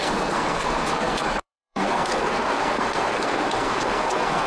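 Steady rushing of a forest stream, with a brief gap of dead silence about one and a half seconds in.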